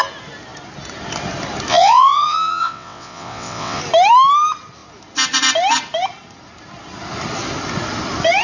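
Emergency vehicle sirens sounding short rising whoops, twice, then a few quick chirps and a run of rising-and-falling yelps near the end. A burst of short, steady horn blasts comes in the middle.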